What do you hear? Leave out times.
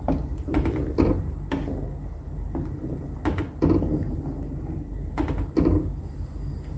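Wooden spatula stirring a watery tomato and vegetable mixture in a granite-coated pan, knocking and scraping irregularly against the pan's base and sides.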